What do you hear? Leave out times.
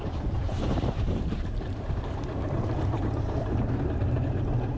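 Wind in a strong breeze, about 20 knots, buffeting the microphone on an open fishing boat at sea, over a steady low rumble.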